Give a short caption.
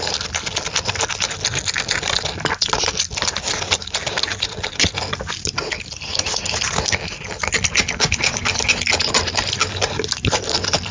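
Close-miked eating sounds: chewing and wet, sticky mouth sounds of jjajang noodles, fried pork and fried dumplings, with a wooden spoon and chopsticks clicking and scraping in plastic bowls. A dense run of small clicks and crackles throughout.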